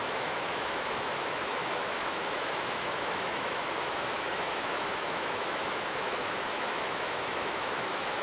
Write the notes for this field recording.
Waterfalls and stream, Zoom H2n MS+ XY